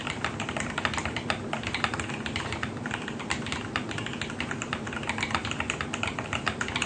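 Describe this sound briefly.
Continuous fast typing on a custom mechanical keyboard with lubed and filmed Tealios v1 linear switches, a brass plate, an acrylic tray-mount case and PBT keycaps: a dense, unbroken run of keystrokes with no pauses. A faint steady hum lies underneath.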